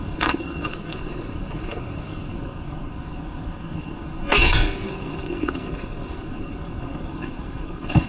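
A single shot from a scoped 5.5 mm air rifle about four seconds in: one sharp crack with a short ring after it. A couple of lighter clicks come before it, and a steady high-pitched insect buzz runs underneath throughout.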